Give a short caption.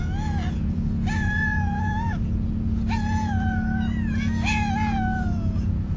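Hungry stray cats meowing as they follow along.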